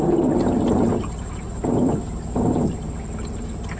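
Water sloshing and gurgling against a small boat moving through a narrow swamp channel, in three surges, one long and two short.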